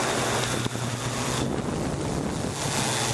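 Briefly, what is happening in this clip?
Multirotor drone's electric motors and propellers running steadily in flight, a continuous low hum and buzz heard from the camera mounted on the drone, with wind noise on the microphone.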